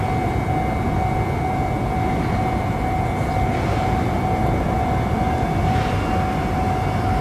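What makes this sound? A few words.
machinery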